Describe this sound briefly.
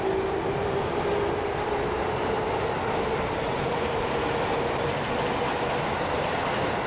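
JR 205 series electric commuter train pulling away from the platform, wheels rumbling on the rails while the motor whine climbs steadily in pitch as it gathers speed.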